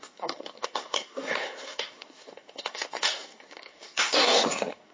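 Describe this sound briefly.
A person eating close to the microphone: chewing and a fork clinking and scraping against a dish in irregular bursts.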